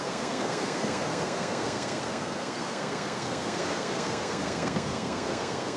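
Steady rushing of sea swell and foamy surf washing through a rock sea arch.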